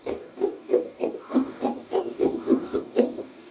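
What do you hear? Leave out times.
Fabric shears cutting through organza folded into four layers.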